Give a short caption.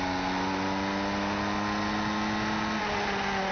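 Swissauto 250 two-stroke engine of a KZ shifter kart at racing speed, recorded onboard.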